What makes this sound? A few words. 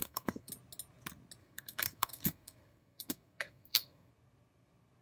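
computer mouse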